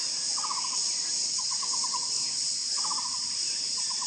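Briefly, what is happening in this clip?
Taiwan barbet calling in a steady, unbroken series.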